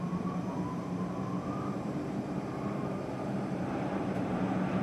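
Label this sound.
airplane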